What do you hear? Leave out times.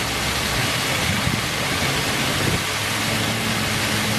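Steady rushing noise with a low engine hum underneath.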